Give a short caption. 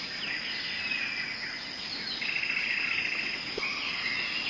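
A mixed chorus of wild birds calling and singing at once: chirps, rapid trills and whistled glides.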